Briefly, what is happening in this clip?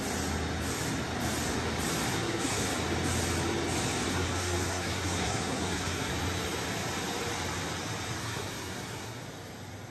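Northern Class 150 diesel multiple unit 150269 pulling away.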